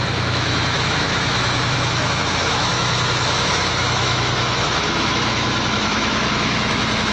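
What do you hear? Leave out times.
A river ferry's engine running steadily: a low, even throb over a constant rush of noise.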